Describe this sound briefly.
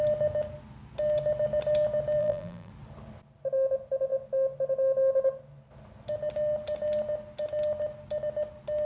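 Morse code (CW) tones from a Weber Soda Pop transceiver during a two-way exchange.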